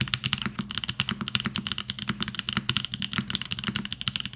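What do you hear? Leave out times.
Fast, continuous typing on a GrayStudio Think6.5 V2 LE custom mechanical keyboard built with U4T tactile switches lubed Gazzew-style with 3204, a POM plate, Durock V2 stabilizers, silicone case foam without PCB foam, and GMK Cafe keycaps.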